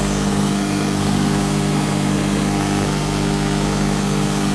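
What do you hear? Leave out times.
Steady background noise: a constant hiss with a low electrical hum underneath, unchanging throughout.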